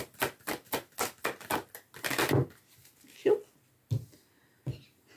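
A deck of oracle cards being shuffled by hand: a fast run of crisp card snaps, about five or six a second, for roughly three seconds, then a few scattered softer sounds as the shuffling stops.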